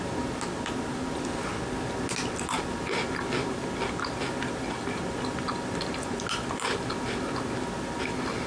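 Biting and chewing crunchy green tea Pocky biscuit sticks, with scattered sharp crunches, clustered about two and a half seconds in and again about six and a half seconds in.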